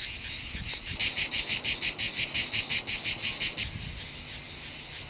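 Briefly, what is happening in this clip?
Cicadas singing: a dense, rapidly pulsing high buzz.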